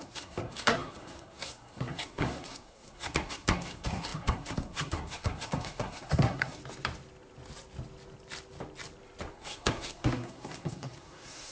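Hands shaping cheese-filled bread dough, with irregular soft taps and knocks, a few a second.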